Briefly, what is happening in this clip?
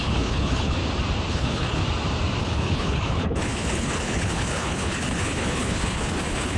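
Steady rushing noise of a rain-fed lahar (a flood of mud, water and volcanic debris) running over still-hot pyroclastic-flow deposits that are steaming as the water meets them, with a heavy low rumble.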